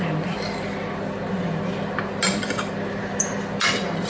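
A metal spoon clinking against ceramic plates while avocado slices are served: two sharp clinks, about two and a half seconds in and, louder, near the end.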